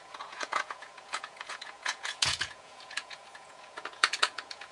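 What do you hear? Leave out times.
Small screwdriver taking the screws out of a plastic toy car's chassis: irregular light clicks and ticks of the driver, the screws and the plastic body being handled, with a few heavier knocks.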